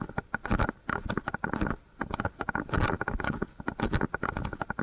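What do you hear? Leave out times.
Constant, irregular crackling and rumbling noise on the microphone of a camera carried while walking.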